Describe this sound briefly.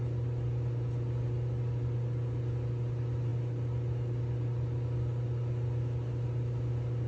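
Clothes dryer running: a steady low hum from its motor and blower, with a constant rushing noise over it.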